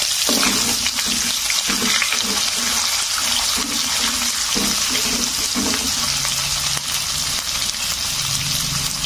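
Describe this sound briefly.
Chopped onions sizzling steadily in hot oil in a nonstick kadai, with cumin seeds and dal frying alongside.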